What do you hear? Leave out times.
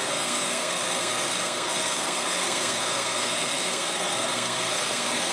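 Metal lathe running while a tool bit takes a light cut on a spinning metal part: a faint, steady hiss over a low hum.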